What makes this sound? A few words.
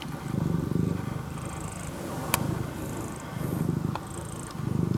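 cat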